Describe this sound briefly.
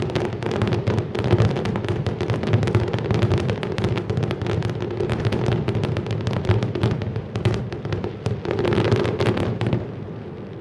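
Finale barrage of aerial fireworks: a dense, continuous run of bangs and crackles from many shells bursting together.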